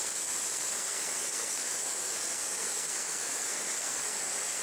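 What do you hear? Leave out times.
Fast, shallow river running over rocks in white-water rapids: a steady, even rushing of water.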